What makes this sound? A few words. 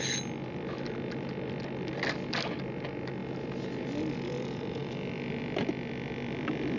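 boat gear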